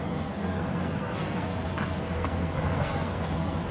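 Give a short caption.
Diesel engines of heavy demolition excavators, a Liebherr 944 C high-reach machine among them, running steadily.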